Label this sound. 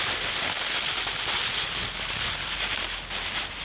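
dry grass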